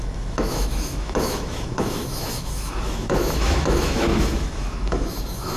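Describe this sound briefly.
Stylus writing on the glass of an interactive flat-panel display: faint rubbing strokes with several sharp taps of the stylus tip as digits are drawn.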